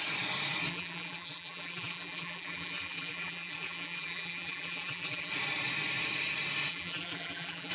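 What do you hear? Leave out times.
Brazing torch flame hissing steadily as it heats a copper refrigerant line joint on an air-conditioning condenser.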